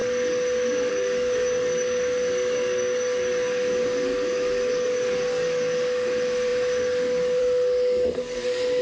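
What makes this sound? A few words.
electric motor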